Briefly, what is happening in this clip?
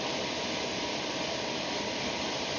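Thickness planer running with its steady machine hum.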